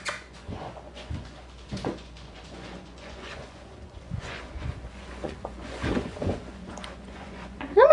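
Footsteps and camera-handling noise as someone walks down stairs: a scattered series of soft knocks and thumps, with a few louder ones in the second half.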